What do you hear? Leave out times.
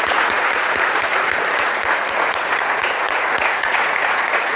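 Congregation applauding.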